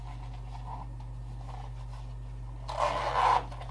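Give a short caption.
Leather pouch being handled: faint rubbing and small clicks over a steady low hum.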